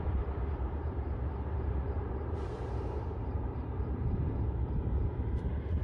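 Traffic on a highway: a steady low rumble of passing vehicles, mixed with wind on the microphone. A short hiss comes about two and a half seconds in.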